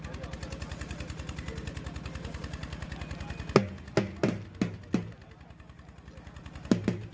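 Five sharp, loud bangs in quick succession about halfway through, and two more close together near the end, over a steady pulsing background noise.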